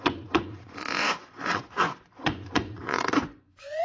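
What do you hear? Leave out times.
Slime being handled and squeezed from balloons: a dense run of sticky, crackling clicks and squelches.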